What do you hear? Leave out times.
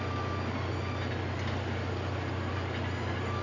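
C58 363 steam locomotive moving slowly: a steady low hum.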